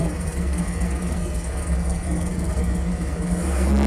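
Homemade LPG-fuelled valveless pulse jet engine running with a steady low drone, which grows louder and steadier near the end.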